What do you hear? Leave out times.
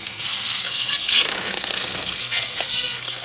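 A flock of young white zebra finches calling continuously, many short overlapping calls.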